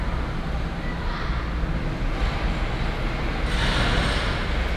Zhuzhong Station, 新竹縣竹東鎮 - Construction sound
In the station hall, Construction sound